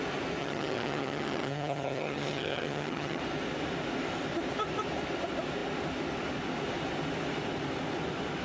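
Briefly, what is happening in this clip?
Steady rushing airflow noise in a glider's cockpit during a low final approach and landing.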